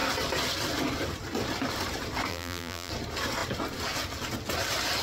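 Plastic wrapping rustling and crinkling, with scattered light clicks and taps, as an item is handled and lifted out of its packaging box.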